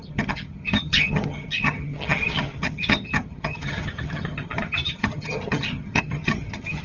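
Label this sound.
dove squab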